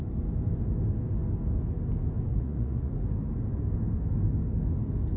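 Steady low rumble of a car heard from inside its cabin, with no sharp events.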